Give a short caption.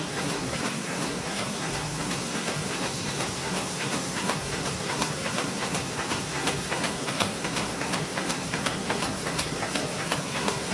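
High-speed sheet-fed UV varnish coating machine running at production speed: a steady, dense mechanical hiss with a rapid, regular clicking.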